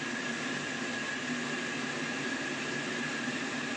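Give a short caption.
Band sawmill running steadily while its band blade cuts through a large log: a continuous machine noise with a steady high whine held throughout.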